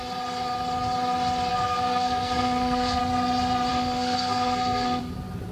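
Steamboat's steam whistle blowing one long, steady blast of several tones together, cutting off near the end.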